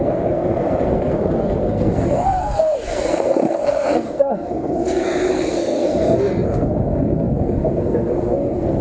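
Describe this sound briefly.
Skateboard wheels rolling fast down asphalt, a steady loud rumble with a constant drone.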